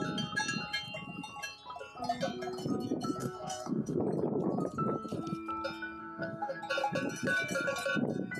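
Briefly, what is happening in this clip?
Swiss cowbells on a herd of cattle, many bells of different pitches clanking and ringing irregularly and overlapping, along with some duller low clunks.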